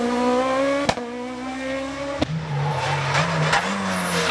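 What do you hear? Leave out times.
Rally cars at full race pace, engines revving hard, pitch climbing through each gear and dropping on every shift and on braking, with tyre squeal in the corners. Several cars go by one after another, the first a Peugeot 306 Maxi.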